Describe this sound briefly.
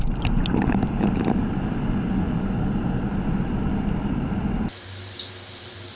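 Bathroom extractor fan humming steadily, picked up through a hydrophone used as a contact mic pressed against its hub.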